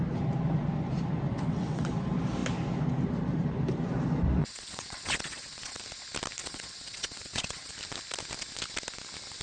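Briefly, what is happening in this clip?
Duct tape being pulled, torn and pressed down to seal a furnace filter's frame to a box fan.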